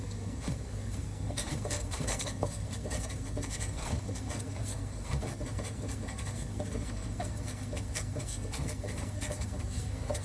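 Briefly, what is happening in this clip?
A pen scratching on paper as Chinese characters are handwritten, stroke after short stroke.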